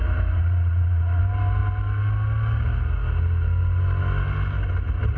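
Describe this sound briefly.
2016 Yamaha YXZ1000R side-by-side's three-cylinder engine running under way, heard from inside the open cab, its note rising and falling several times as it speeds up and slows.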